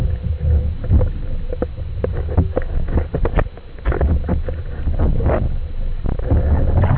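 Underwater sound heard through a camera housing on a speargun while a freediver swims: a steady low rumble of moving water, with scattered clicks and crackles.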